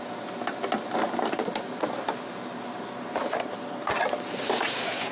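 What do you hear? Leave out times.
Flathead screwdriver unscrewing the screws from a small radio's back cover: scattered light clicks and scrapes of the blade in the screw slots.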